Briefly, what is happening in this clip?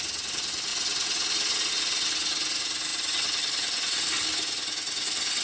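Gouge cutting into a large spinning wooden bowl blank on a Laguna Revo 24/36 lathe: a steady, loud rushing hiss of shavings peeling off the wood, with the lathe running underneath. This is the roughing-out stage of turning the bowl.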